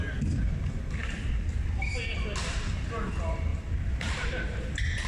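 Large sports hall ambience between badminton rallies: a steady low hum with distant voices, two sharp thuds, one about half a second in and one near the end, and a brief high squeak.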